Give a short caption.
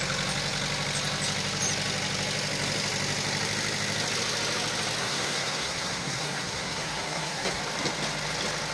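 Heavy-equipment diesel engine running steadily.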